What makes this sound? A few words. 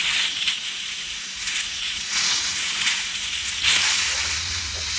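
compressed air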